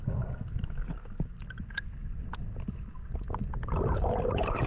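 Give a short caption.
Underwater sound heard through a dive camera's housing: a muffled low rumble with scattered sharp clicks.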